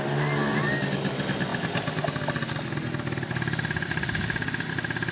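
Small motor scooter's engine running at low speed with a fast, even putter as the scooter rolls slowly up.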